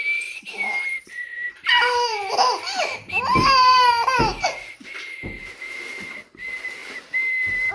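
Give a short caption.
A baby vocalising: thin, high squeals interrupted by short breaks.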